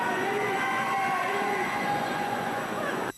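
Arena sound from an indoor inline speed skating race: a steady rolling noise from skate wheels on the wooden floor, with crowd voices over it. The sound drops out briefly near the end.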